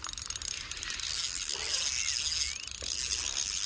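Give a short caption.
Ultralight spinning reel being cranked steadily, its gears whirring as the line and lure are wound in.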